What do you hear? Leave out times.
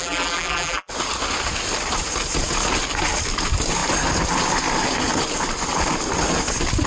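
Mountain bike riding fast down rough forest singletrack: wind rushing over the microphone, tyres running on dirt and snow, and the chain and frame rattling and knocking over bumps.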